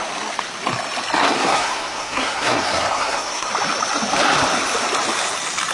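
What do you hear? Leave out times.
Water splashing and sloshing as a hooked arapaima thrashes at the surface.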